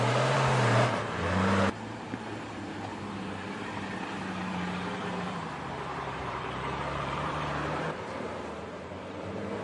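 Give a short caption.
4x4 SUV engines running under load at fairly steady revs, with a rushing noise over them; the sound changes abruptly several times, as one driving clip cuts to another.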